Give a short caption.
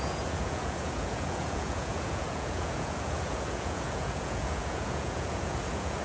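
Shallow stream running over a cobble bed.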